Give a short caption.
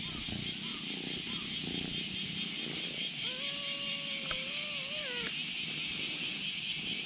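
Ginger kitten meowing.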